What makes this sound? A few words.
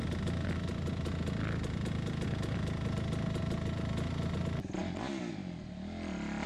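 dirt bike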